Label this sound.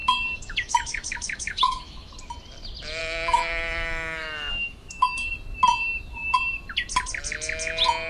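cow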